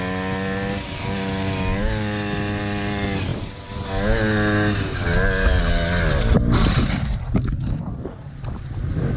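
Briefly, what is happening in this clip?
Small motorcycle engine revving up, rising in pitch.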